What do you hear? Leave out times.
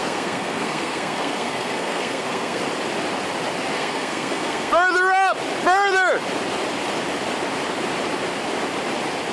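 Fast river current rushing steadily over shallows.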